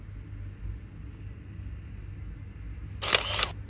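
A steady low hum, broken about three seconds in by a short sharp click and a rush of noise that lasts about half a second.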